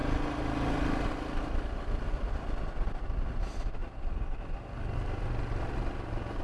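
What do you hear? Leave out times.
Royal Enfield Himalayan's single-cylinder engine running while riding.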